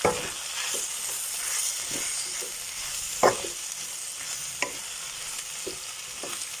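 Chopped vegetables (mushrooms, peppers, carrots) sizzling as they fry in a pan, stirred with a utensil that knocks and scrapes against the pan several times, the loudest knock about three seconds in.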